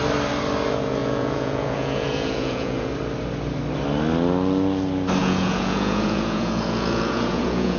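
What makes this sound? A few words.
motorcycle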